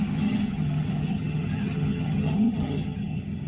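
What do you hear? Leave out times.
Off-road 4x4's engine revving up and down again and again, its pitch wavering constantly.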